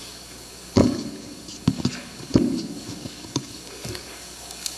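Knocks and taps of things being handled at a wooden pulpit, close to its microphone: two sharp thumps about a second and two and a half seconds in, with lighter taps between and after.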